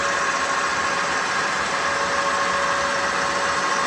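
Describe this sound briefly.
HO scale model train running on its layout: an even rolling hiss with a steady high whine.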